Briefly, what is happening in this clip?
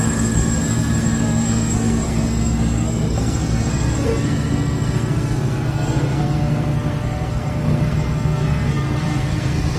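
Electric motor and propeller of a Flyzone Switch RC floatplane in flight.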